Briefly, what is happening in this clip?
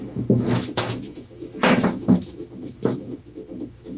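Casino chips and a dealer puck being handled and set down on a felt craps table with wooden rails: a handful of separate clicks and knocks.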